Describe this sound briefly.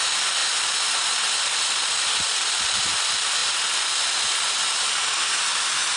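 Electric drill spinning a sanding disc against the steel face of an old double-bit axe head, sanding off rust: a loud, steady whir and hiss.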